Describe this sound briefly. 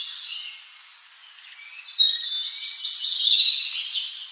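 Songbirds singing: repeated high chirps and fast trills.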